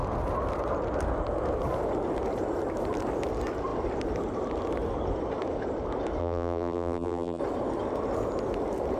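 Storm-force wind gusting across a marina pontoon: a steady loud racket of wind, with low rumbling buffeting on the microphone.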